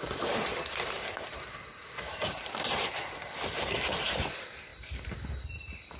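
Footsteps crunching through dry leaf litter and brush, with irregular crackles and twig snaps, over a steady high-pitched insect drone.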